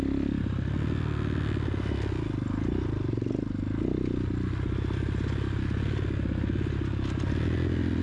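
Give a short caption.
Dirt bike engine running on a trail ride.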